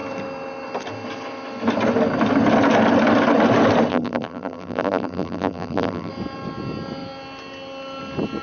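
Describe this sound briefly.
Battery-electric Manco rear-load garbage truck working a bin stop.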